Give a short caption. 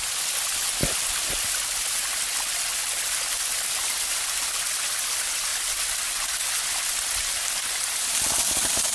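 Small waterfall.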